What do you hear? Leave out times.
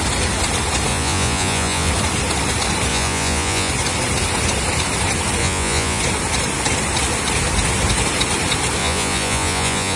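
Paddlewheel aerators on a shrimp pond churning the water, a steady rain-like rush of splashing.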